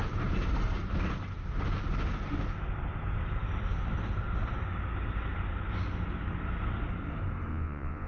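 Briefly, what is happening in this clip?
Inside a moving GAZ-A64R42 Gazelle Next minibus.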